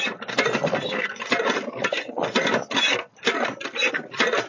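Cast-iron hand pump being worked by its lever handle, the mechanism clanking and creaking stroke after stroke, with water splashing into a plastic bowl of potatoes being washed under the spout.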